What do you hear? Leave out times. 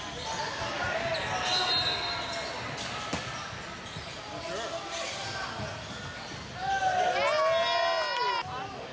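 Indoor volleyball play in a large echoing gym: the ball being struck and bouncing on the court.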